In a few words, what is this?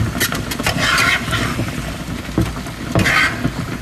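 frying pan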